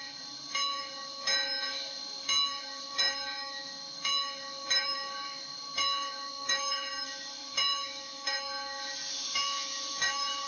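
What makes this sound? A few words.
locomotive bell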